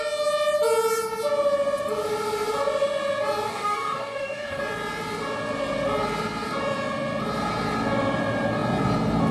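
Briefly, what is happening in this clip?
German ambulance's two-tone siren (Martinshorn) alternating between two notes as the vehicle passes.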